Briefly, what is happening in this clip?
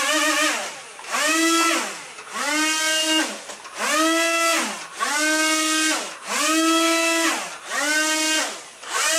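Small electric motors driving the propellers of a styrofoam-tray RC airboat, whining as they spin up, running steadily with shifts in pitch.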